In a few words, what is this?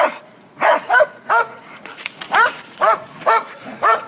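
dog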